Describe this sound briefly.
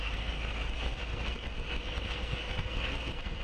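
1928 Foden steam timber tractor running along a road, heard from inside its cab: steady mechanical running with rumble and hiss.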